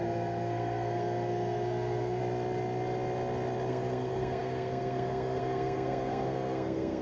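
Motorcycle engine running steadily at cruising speed, a constant, even note. Near the end the pitch dips and the steady note breaks up.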